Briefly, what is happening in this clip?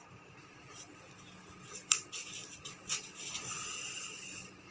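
Handling sounds of silk thread wound on a cardboard card being worked with a needle: scattered sharp ticks and a few brief scratchy rubs.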